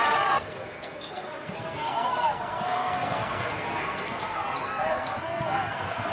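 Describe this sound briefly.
Live basketball game sound in an arena: a ball dribbling on the hardwood, many short sneaker squeaks, and crowd and player voices.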